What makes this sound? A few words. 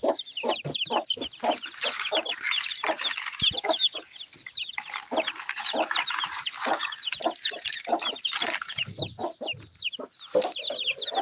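chicken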